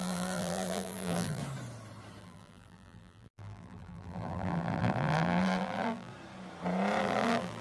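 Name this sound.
diesel truck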